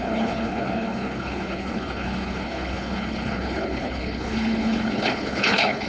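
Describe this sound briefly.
Diesel engine of a John Deere 495D wheeled excavator running steadily under hydraulic load as the arm digs and swings, with a shifting hydraulic whine.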